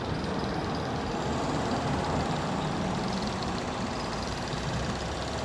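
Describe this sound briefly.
Steady engine and running noise of an approaching NJ Transit train's locomotive.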